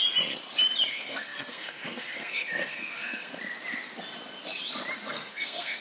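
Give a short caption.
Two French bulldogs play-fighting, grunting and growling at each other as they wrestle, with short high chirps scattered over it.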